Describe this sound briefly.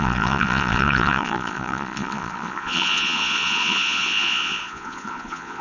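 Scuba diver breathing through a regulator underwater.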